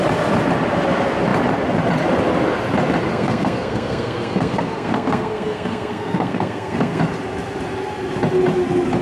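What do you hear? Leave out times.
Seibu 6000-series electric train slowing down: the whine of its traction motors falls steadily in pitch while its wheels clack over rail joints.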